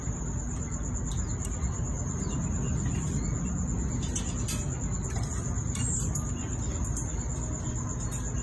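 A cricket trilling steadily at a high pitch over a low rumble, with a few faint clicks near the middle.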